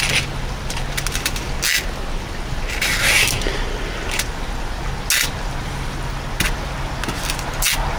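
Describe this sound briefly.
Thin metal chain on a wooden tabletop, moved by a fingertip.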